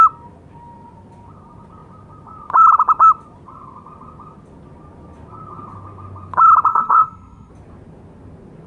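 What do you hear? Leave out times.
Zebra dove (perkutut) calling.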